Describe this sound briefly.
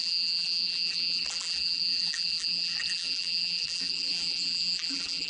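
Hands tearing open spiny green fruit husks and handling dry leaf litter.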